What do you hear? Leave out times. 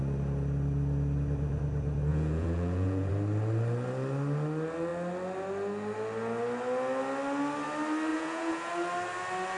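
Yamaha sports bike engine on a rolling-road dyno, running through an aftermarket exhaust.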